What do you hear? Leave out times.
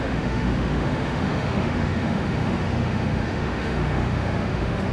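Hyster 5,000 lb LP-propane forklift's engine running steadily as the truck is driven.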